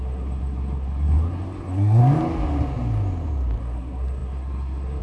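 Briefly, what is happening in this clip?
Exhaust of a 1990 Toyota Chaser Avante 3000G (MX83), a 3.0 litre straight-six breathing through a Fujitsubo aftermarket muffler. It idles steadily and is revved in four short blips.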